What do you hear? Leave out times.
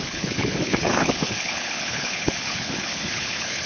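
Compact farm tractor's engine running steadily as it drives along, with scattered crackles and knocks over the engine sound.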